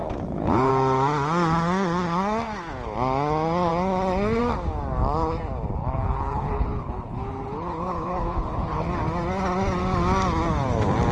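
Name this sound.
small motor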